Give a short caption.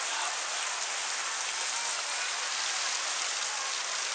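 Torrential rain drumming on a canvas marquee roof: a loud, dense, unbroken hiss.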